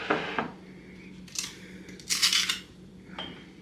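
Bottles and mugs handled on a kitchen countertop while drinks are mixed: a few light clicks early, then two short hissing sounds, the second one louder, and a small click near the end.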